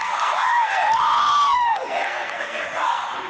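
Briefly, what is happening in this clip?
Cheerleading squad and crowd shouting and cheering, with sharp claps and the thuds of stunts on the mat throughout.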